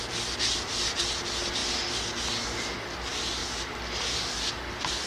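Hand rubbing the wet, soapy steel head of an axe in repeated back-and-forth strokes, scrubbing off its factory shellac coating.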